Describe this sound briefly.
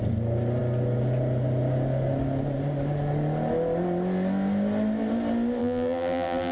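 Alfa Romeo Giulia GTAm race car's engine running hard under load, heard from inside the cabin.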